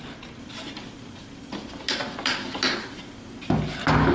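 Clicks and knocks of a 3D-printed plastic 4x5 field camera's frame and fittings as it is handled and its standards are worked while unfolding it. Three sharp clicks come about two to three seconds in, then a louder knock near the end.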